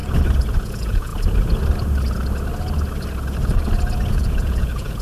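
Renault Mégane RS's 2.0 turbo four-cylinder engine and tyre noise heard from inside the cabin while driving, a steady low rumble. Two sharp clicks in the first half-second.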